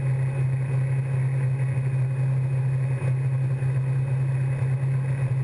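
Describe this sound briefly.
Wakesurf boat's engine running steadily under way, a constant low drone, with the rush of churning wake water.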